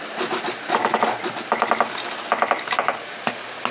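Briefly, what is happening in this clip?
Industrial single-needle sewing machine stitching sheepskin leather jacket panels in short runs of rapid stitches, starting and stopping many times as the pieces are fed and turned.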